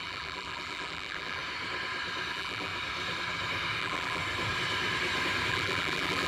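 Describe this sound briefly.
Victorian 0-4-0 saddle tank steam locomotive No. 1340 'Trojan' running with vintage coaches.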